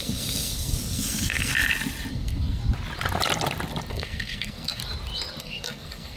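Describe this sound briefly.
Dried red chillies, coriander and cumin seed and almonds poured into an empty aluminium kadai and stirred with a metal spatula while dry-roasting: quick clinks, rattles and scraping on the metal pan.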